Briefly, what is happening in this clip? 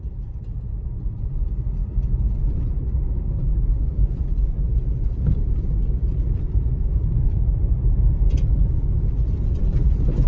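Steady low road rumble from inside the cab of a Ford Ranger Raptor driving a corrugated dirt road: tyres and chassis drumming over the corrugations.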